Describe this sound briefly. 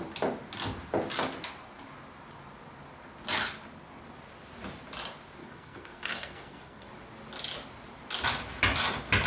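Short bursts of ratcheting clicks as one-handed trigger bar clamps are squeezed tight on wooden blocks, along with the clatter of the clamps being handled.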